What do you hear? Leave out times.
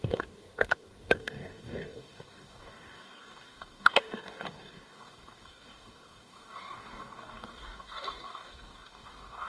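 Muffled underwater sound picked up by an action camera in its waterproof housing: a low gurgling bed with scattered sharp knocks and clicks against the case.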